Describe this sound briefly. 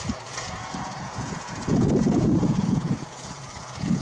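A tractor's engine running steadily in the distance, a low even hum.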